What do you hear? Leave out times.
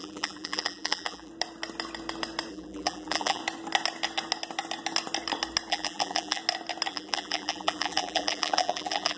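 Eggs being beaten by hand in a small glass bowl, the utensil clicking rapidly against the glass with a few short pauses, over a steady low hum.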